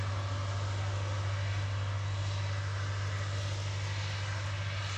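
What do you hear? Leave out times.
Titan armoured bridge-layer's diesel engine running at a steady note: a constant low drone under a rushing noise.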